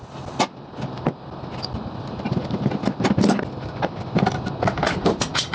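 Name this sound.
wood handling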